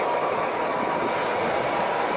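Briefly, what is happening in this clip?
Train running along the track: a steady rush of wheel-on-rail noise with faint, thin squealing tones from the wheels.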